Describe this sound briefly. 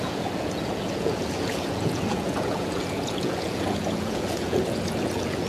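Water slapping and lapping against the hull of a small fishing boat, with wind buffeting the microphone and a faint, steady low hum underneath.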